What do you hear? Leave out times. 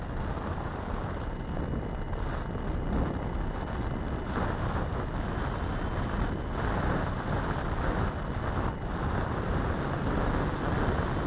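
Engine and propeller of a large RC model airplane running in flight, heard from a camera mounted on the plane, with wind rushing over the microphone.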